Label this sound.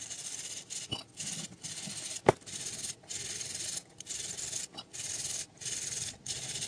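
glass scraping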